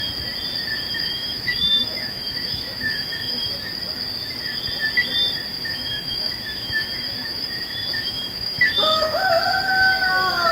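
A faint rooster crow, one long call of about two seconds near the end, holding its pitch and then dropping away. Under it runs a steady high insect-like drone with short high chirps scattered through.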